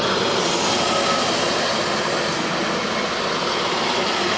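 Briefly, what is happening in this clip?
DB Class 642 diesel railcar passing close by.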